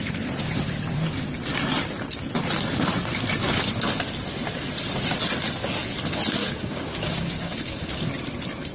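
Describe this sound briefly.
Several small Chrouk Kandorl pigs feeding on banana leaves: irregular crunching, tearing and rustling of leaves as they chew and root, with an occasional grunt.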